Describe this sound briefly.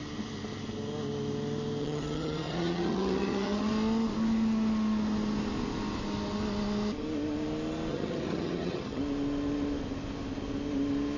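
Honda CB600F Hornet's inline-four engine, breathing through a Mivv X-Cone exhaust, pulling hard under acceleration.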